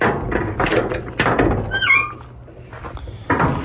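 Steel shipping-container door being unlatched and swung open: metal clanks from the locking bar and door, the first the loudest, and a short high squeak about two seconds in.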